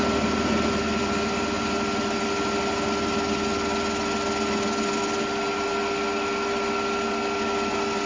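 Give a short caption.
Metal lathe running with a steady motor and gear whine while a turning tool cuts a workpiece held offset in a four-jaw chuck, the cut nearly cleaned up to full diameter.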